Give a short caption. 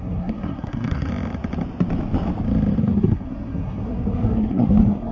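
Wind gusting over a tree-mounted nest-camera microphone.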